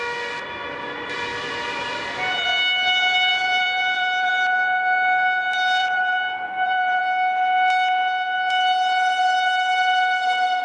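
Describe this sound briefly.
A WAP-7 electric locomotive's horn sounds continuously as the train approaches.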